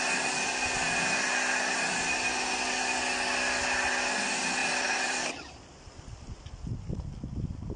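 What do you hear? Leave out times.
Pressure washer running through a snow foam lance: a steady motor hum under the hiss of foam spraying.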